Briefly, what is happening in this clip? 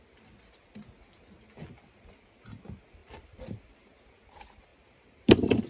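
Hollow concrete blocks being handled and set on a block wall.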